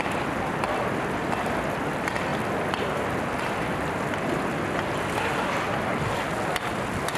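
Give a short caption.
Steady sizzling hiss of food frying in a large cooking cauldron, with scattered small clicks and knocks.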